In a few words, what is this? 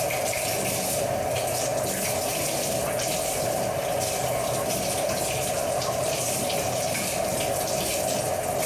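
water tap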